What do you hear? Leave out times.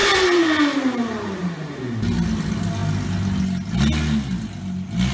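Porsche 997 GT3 flat-six breathing through an aftermarket Fi exhaust, revved hard on the spot: a steady idle.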